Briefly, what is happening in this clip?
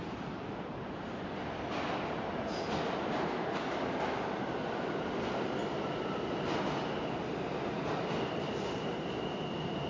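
R160 subway train running on the rails, with a steady rumble and long, high wheel squeals.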